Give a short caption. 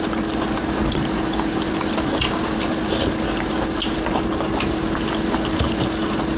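Close-up mouth sounds of people eating rice, fish and vegetables by hand: chewing with many short, sharp wet clicks and smacks scattered throughout, over a steady low hum.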